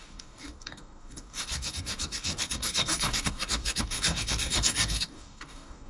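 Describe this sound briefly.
Folding pruning saw cutting through a Hachiya persimmon branch. A few light strokes start the cut.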